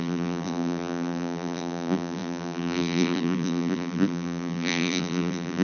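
Spinning reel on a fishing rod being wound and handled: small irregular clicks and ticks from the reel and rod.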